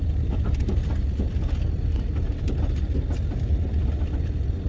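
Steady low rumble of a semi truck's engine and tyres, heard from inside the cab while driving.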